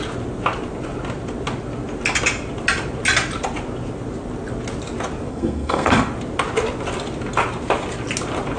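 Scattered clicks and taps of eating at a table: a spoon scraping a small cup of mashed potatoes and hands reaching into a plastic tub of caramel popcorn. The loudest knock comes about six seconds in.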